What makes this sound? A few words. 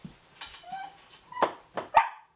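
dog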